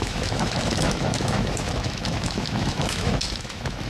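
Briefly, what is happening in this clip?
Open fires crackling, with a steady rushing and frequent scattered sharp snaps and pops.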